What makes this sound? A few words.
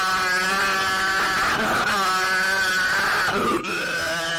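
scream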